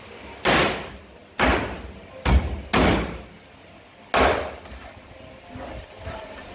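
Large knife chopping through fried chicken onto a plastic cutting board: five sharp chops over about four seconds, two of them close together.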